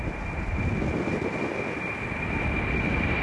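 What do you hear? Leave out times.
Boeing 747-400 freighter's four jet engines at takeoff power: a steady roar that swells to its loudest mid-way as the aircraft lifts off and climbs past, with a high whine that slides down in pitch as it goes by.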